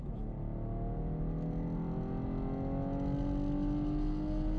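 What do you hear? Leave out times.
Chevrolet Camaro engine heard from inside the cabin, idling at the drag strip's start line.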